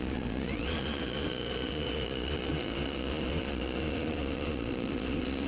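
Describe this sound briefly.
Porsche 917K's air-cooled flat-twelve racing engine heard from onboard the car at speed, its pitch rising and falling as it is driven through the lap.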